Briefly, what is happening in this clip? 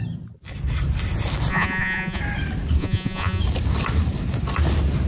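A rooster crowing.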